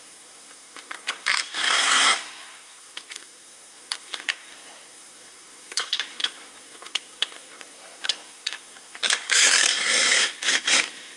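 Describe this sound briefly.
Cordless driver with a long socket extension spinning out the 8 mm bolts of the lower intake manifold one after another.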